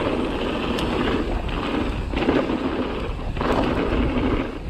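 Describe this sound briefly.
Mountain bike riding a rough trail at speed.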